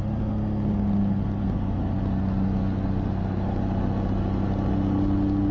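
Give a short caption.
Triumph Tiger 800 XCA's inline three-cylinder engine running under way, its pitch rising and falling gently with the throttle.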